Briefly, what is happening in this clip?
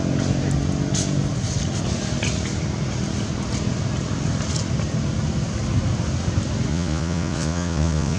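A road vehicle's engine running.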